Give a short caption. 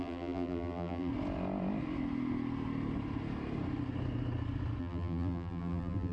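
Yamaha WR450F dirt bike's single-cylinder four-stroke engine running under load on a trail, its revs rising and falling over and over.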